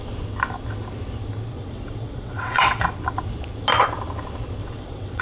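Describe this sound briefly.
Chef's knife cutting a peeled white radish into cubes on a bamboo cutting board.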